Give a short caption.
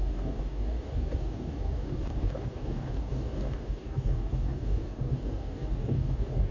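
Inside a car cabin while driving on an unpaved dirt road: a steady low rumble of engine and tyres that swells and eases a little, with a few faint clicks.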